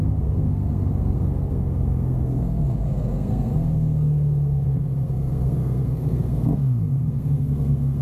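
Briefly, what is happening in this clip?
BMW R1200 GSA's flat-twin boxer engine running at steady road speed.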